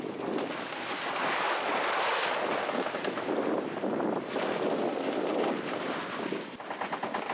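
Wind buffeting the microphone over the rush of sea and waves around a sailboat under way, swelling louder and softer, loudest about one and a half to two and a half seconds in.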